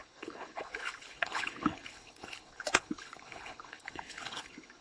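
Shallow stream water sloshing and river stones clicking against each other as a person works among the rocks, with one sharp click about three seconds in.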